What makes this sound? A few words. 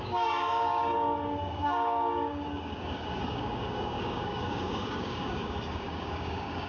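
freight train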